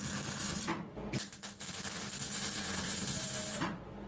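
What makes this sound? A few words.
angle grinder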